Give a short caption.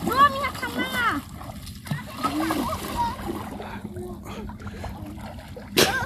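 Water splashing and sloshing as children wade and paddle their hands in shallow river water.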